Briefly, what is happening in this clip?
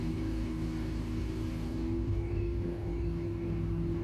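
Edmiston hydraulic circular sawmill cutting a log.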